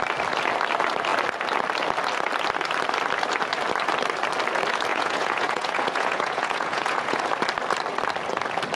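Tennis spectators applauding a player with dense, steady clapping.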